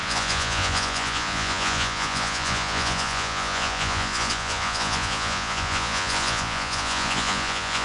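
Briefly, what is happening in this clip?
HO-scale model trains rolling across a model truss bridge on KATO Unitrack.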